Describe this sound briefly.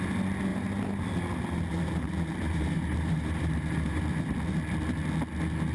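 Engine of a 4.2-litre displacement-class racing powerboat running hard at race speed, a loud steady drone whose pitch dips briefly and recovers a few times.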